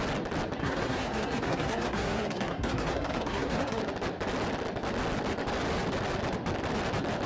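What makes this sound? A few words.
firecrackers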